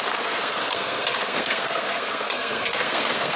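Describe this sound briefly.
Tobacco transplanting machine running steadily in the field: a constant engine drone with frequent sharp clicks and clatter from the planting mechanism.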